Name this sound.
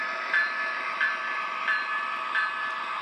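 model train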